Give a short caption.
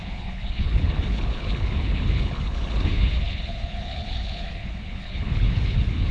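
Airflow of paraglider flight buffeting an action camera's microphone: a heavy, gusty wind rumble that swells and eases.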